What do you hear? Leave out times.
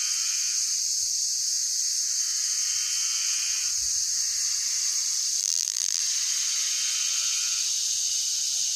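Steady high-pitched dusk insect chorus in a eucalypt forest.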